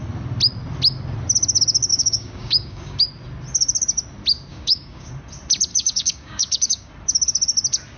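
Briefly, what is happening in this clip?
Van Hasselt's sunbird (Leptocoma brasiliana) calling.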